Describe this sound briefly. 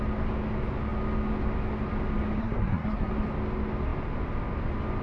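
Running sound inside a Tobu 10000-series field-chopper electric train: a steady traction-motor hum and the rumble of wheels on rail. The pitch holds level throughout, as at a steady running speed.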